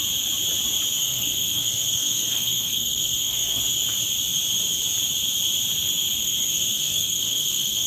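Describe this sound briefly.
Steady chorus of forest insects: several shrill, high tones layered and held without a break.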